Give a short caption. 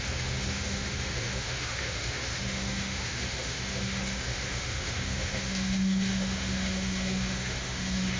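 Small garden pond waterfall splashing steadily into a koi pond.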